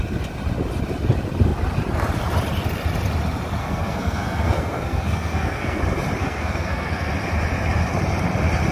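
Combine harvester running as it cuts standing wheat: a steady mechanical drone, with wind buffeting the microphone.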